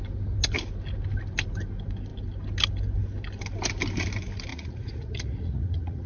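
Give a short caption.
Steady low hum.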